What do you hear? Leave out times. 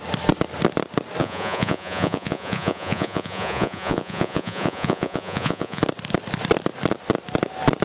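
A fireworks barrage.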